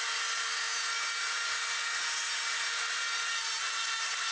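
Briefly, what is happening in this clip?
Handheld electric rotary grinder running continuously at a steady whine, its bit grinding into the wood of a ficus trunk to round off and smooth a trunk-chop wound.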